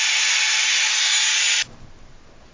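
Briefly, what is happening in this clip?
Bosch PST1000PEL jigsaw cutting a wooden board.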